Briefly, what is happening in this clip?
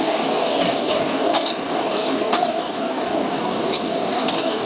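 Commercial high-pressure gas wok burner running at full flame while shrimp in sauce sizzle and bubble in a carbon-steel wok, with scattered small pops and clicks.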